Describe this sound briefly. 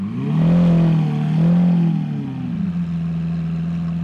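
Lamborghini Aventador Roadster's V12 with a custom aftermarket exhaust, idling and repeatedly blipped: short sharp revs that climb and fall back quickly, with a steady idle between them.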